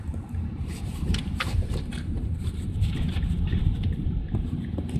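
Car driving, heard from inside the cabin: a steady low rumble of engine and tyres on the road, with a few brief clicks about a second in and again near the end.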